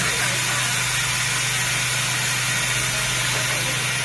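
Quilt and pillow compression packing machine running: a steady hiss over a constant low electric hum.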